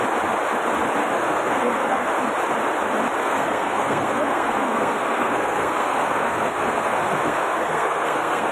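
Heavy rain falling, a loud steady hiss.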